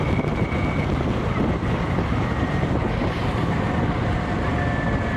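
Cruiser motorcycle engine running steadily at road speed, with wind rushing over the microphone.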